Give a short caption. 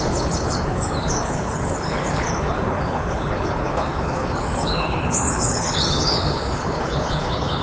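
Small birds chirping and trilling in short, repeated phrases over a steady background hiss of outdoor ambience.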